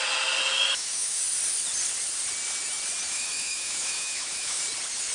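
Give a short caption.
Electric drill spinning an 800-grit sanding disc, wet-sanding a plastic car headlight lens.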